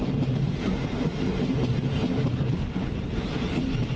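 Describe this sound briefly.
South Western Railway Class 707 Desiro City electric multiple units running on the tracks.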